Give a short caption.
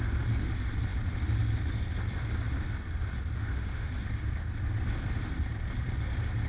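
Yamaha Ténéré adventure motorcycle cruising at a steady speed, its engine running under a steady rush of wind noise on the microphone.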